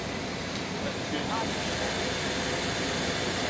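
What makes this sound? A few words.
crowd ambience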